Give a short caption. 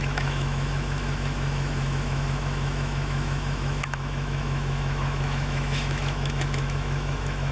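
An engine idling steadily: an even, low, unchanging hum.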